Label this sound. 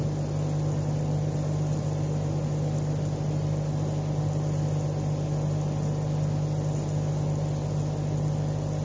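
hum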